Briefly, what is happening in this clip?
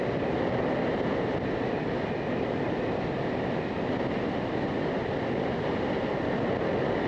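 Motorcycle riding at a steady speed: engine and wind rushing together in one loud, unbroken noise, with a faint high steady whine.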